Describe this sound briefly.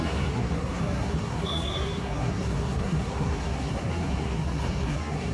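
Steady low rumble of vehicles and machinery.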